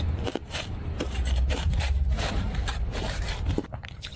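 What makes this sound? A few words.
crushed ice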